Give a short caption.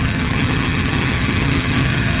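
Piper PA-18 Super Cub's piston engine and propeller running steadily at climb power, heard from inside the cockpit.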